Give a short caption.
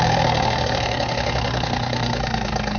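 A paper strip held against the three blades of a spinning homemade cardboard propeller fan, slapped by each blade in quick succession so that it rattles like a three-cylinder kei car engine idling. It grows gradually quieter.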